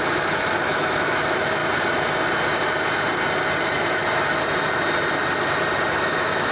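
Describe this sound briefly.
Bridgeport vertical milling machine running, its spindle and cutter taking a cut through metal: a steady machine whine with several held tones.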